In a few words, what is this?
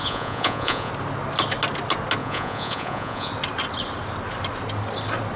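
hand tools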